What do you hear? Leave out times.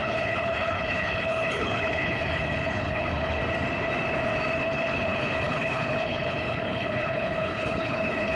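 Double-stack intermodal freight train's well cars rolling steadily past, the rumble of the wheels on the rails under a continuous high ringing tone that drifts slightly lower in pitch.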